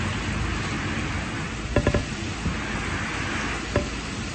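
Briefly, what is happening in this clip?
Steady rain falling, with a few louder drops ticking on a nearby surface.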